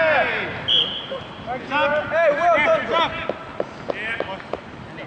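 Footballers shouting and yelling in loud bursts during an attack on goal, with a few short sharp knocks in the second half.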